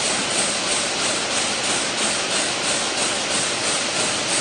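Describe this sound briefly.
Fully automatic chain link fence weaving machine running, a fast steady metallic clatter of its weaving mechanism.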